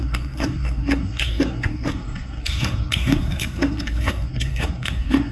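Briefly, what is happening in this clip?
Close-miked chewing of crunchy papaya salad.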